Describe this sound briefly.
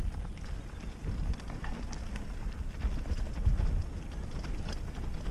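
Mountain bike riding fast along dirt singletrack: steady tyre rumble and wind buffeting the microphone, with scattered clicks and rattles from the bike and the trail.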